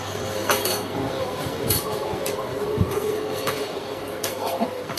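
Metal spoons clinking and scraping against plates and bowls during a meal, a scattered handful of short clinks.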